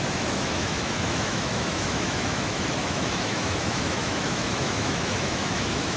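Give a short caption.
Floodwater rushing through the open gates of a river barrage: a loud, steady roar of churning water.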